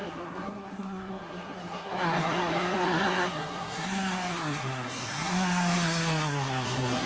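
Lada saloon rally car engine revving hard on approach, its note rising and falling several times and getting louder from about two seconds in.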